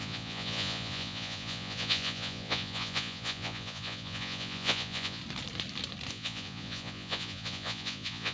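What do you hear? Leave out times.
Open fire of dry twigs and fronds crackling steadily as it burns around a wild boar carcass to singe it, with frequent sharp pops.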